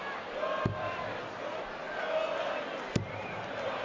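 Two darts thudding into a bristle dartboard, a couple of seconds apart, over a steady murmur from a large arena crowd.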